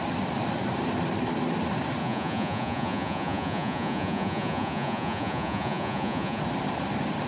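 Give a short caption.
River rapids rushing over rocks, a steady, unbroken wash of water noise.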